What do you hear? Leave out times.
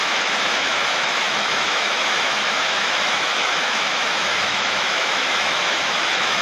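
Heavy rain falling on a sheet-metal roof: a dense, even hiss that holds steady, with no thunder.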